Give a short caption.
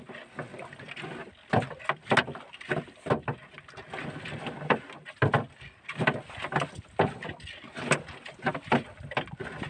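Collapsible netted crab traps hauled hand over hand out of the water over the side of a small boat: irregular splashes and water streaming off the netting, mixed with knocks and clatter as the traps come over the gunwale.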